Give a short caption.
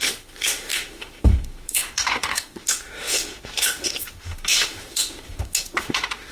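Close-miked eating of green orange wedges: irregular wet sucking, smacking and clicking mouth sounds as the juicy flesh is bitten and pulled off the peel.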